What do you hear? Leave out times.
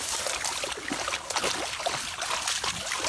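Large dogs wading in shallow pond water: irregular splashing and sloshing, with a dog lapping at the water close by.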